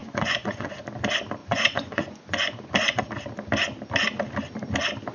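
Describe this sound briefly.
Hand tap, the starting tap with the shallower cuts, cutting a thread into a pin chamber of a brass euro cylinder lock plug: an irregular series of short scraping clicks as the tap is turned in small strokes and bites into the metal.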